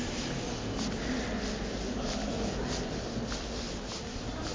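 Metro station platform ambience: a steady low background noise with scattered footsteps and shuffling on a hard floor.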